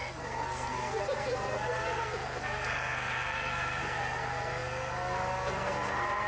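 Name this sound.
race car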